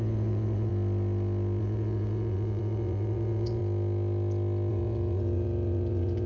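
Pod espresso machine's pump running with a steady, even hum while it brews espresso into the mug. A faint tick about three seconds in.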